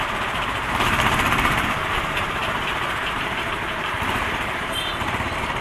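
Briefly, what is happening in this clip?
Royal Enfield Thunderbird's single-cylinder engine running steadily as the motorcycle cruises along a road.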